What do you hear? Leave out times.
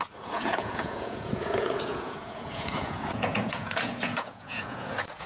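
Skateboard rolling on concrete, with a series of sharp clacks from the tail popping and the board landing during tricks.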